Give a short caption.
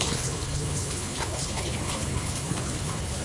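Water running from the spouts of a stone wall fountain into its basin: a steady soft trickle with small drips and splashes throughout.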